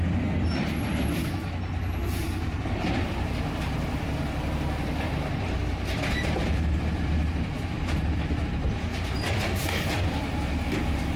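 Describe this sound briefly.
LNG-fuelled Peterbilt 320 garbage truck running, with sharp knocks and clanks here and there.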